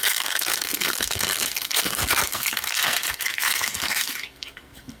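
Foil Pokémon TCG booster pack wrapper crinkling and tearing as it is opened by hand, stopping about four seconds in.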